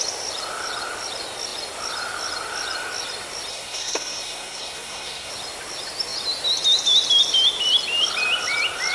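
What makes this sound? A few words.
insect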